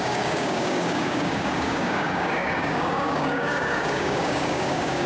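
Several race car engines running at speed together as the cars pass one after another at the finish, a steady dense engine sound with pitches rising and falling as each car goes by.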